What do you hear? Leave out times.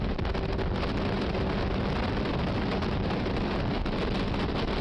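Motorcycle engine running at road speed under heavy wind rush on the microphone.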